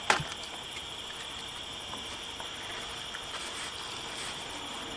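Steady high chirring of night insects, with one sharp knock just after the start and a few faint light clicks.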